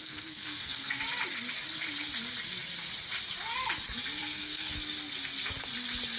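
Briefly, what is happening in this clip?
A steady sizzling hiss with scattered light clicks and taps, with a few short rising calls.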